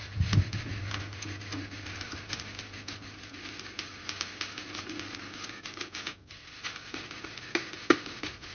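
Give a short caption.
Coarse scouring sponge scrubbing burnt-on crust off a stainless steel saucepan: a run of rasping rubbing and scratching strokes of rough sponge on foamy metal.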